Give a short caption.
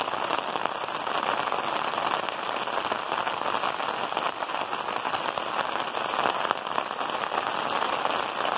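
Heavy rain pouring down on clay-tiled roofs, a dense, steady hiss.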